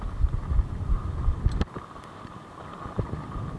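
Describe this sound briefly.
Hardtail mountain bike riding fast down a dirt forest track: tyres rumbling over the ground and wind buffeting the microphone, rising and falling in gusts, with rattling clicks from the bike over bumps. A steady high-pitched whine runs underneath.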